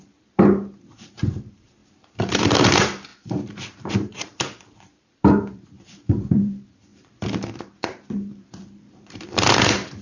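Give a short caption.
A deck of tarot cards being shuffled by hand.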